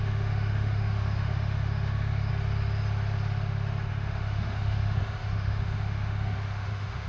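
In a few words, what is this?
tractor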